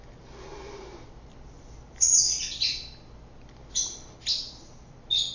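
A small bird chirping, about five short high-pitched calls starting about one and a half seconds in.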